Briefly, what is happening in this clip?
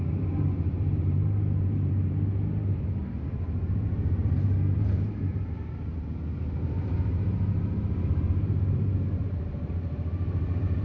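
VDL Citea CLF 120 city bus's engine pulling hard under kickdown, heard from inside the passenger saloon: a deep drone that swells and eases a few times as the gearbox shifts.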